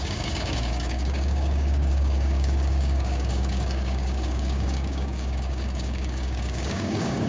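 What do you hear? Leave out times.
Supercharged V8 of a Ford Falcon XB-based Mad Max Interceptor replica running through its side-exit pipes as the car rolls off, with a deep, steady note.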